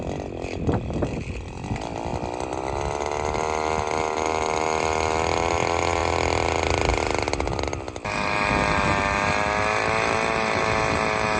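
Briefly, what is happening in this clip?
Motor of a power ice auger running as it drills into lake ice.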